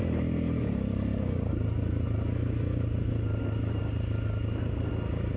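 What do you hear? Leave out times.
Honda CRF300L's single-cylinder four-stroke engine running at low revs while the bike rides down a rutted dirt road. The revs rise and fall briefly a few times, with some clatter over the rough ground.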